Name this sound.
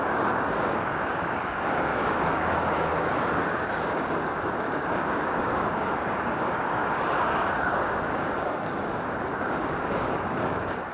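wind noise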